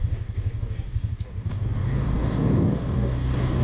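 A small motorbike engine running, getting louder about two seconds in.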